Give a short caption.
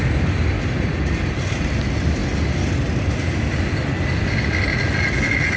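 Norfolk Southern freight train's autorack cars rolling past, a steady low rumble of steel wheels on rail.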